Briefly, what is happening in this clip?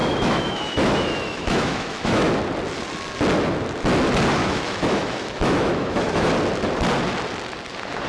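Fireworks fired close by.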